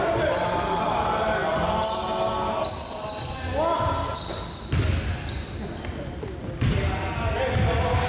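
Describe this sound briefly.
Basketball being bounced on a wooden court, with voices calling out over it, echoing in a large sports hall.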